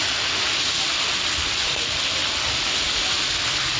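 Sliced pork and garlic sizzling steadily in hot oil in a large wok while being stirred, with one sharp tap about two seconds in.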